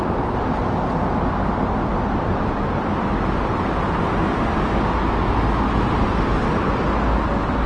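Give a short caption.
Steady city road traffic: vehicles running along a street, a continuous rumble with tyre and engine noise.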